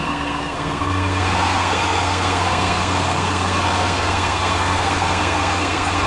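Tormach RapidTurn CNC lathe turning a cold-rolled steel part with light passes: a steady machine hum and hiss that gets a little louder about a second in.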